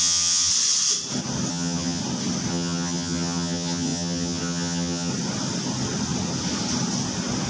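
Steady drone of machinery running, with a loud hiss that starts at once and cuts off suddenly after about a second.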